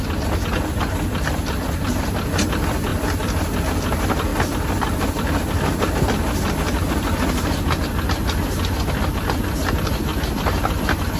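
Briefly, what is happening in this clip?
Miniature steam locomotive heard from its footplate while running along the line: a steady rumble of the engine and wheels on the rails, with scattered clicks and some steam hiss.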